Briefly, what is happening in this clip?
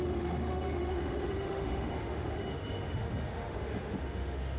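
Electric suburban train running past and away, its motor whine and wheel rumble fading steadily.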